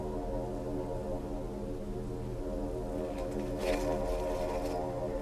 quarry, Marušići, Croatia - void voices - stony chambers of exploitation - borehole
air, wind, sand and tiny stones, broken reflector, leaves, flies, birds, breath, words and ... voices of a borehole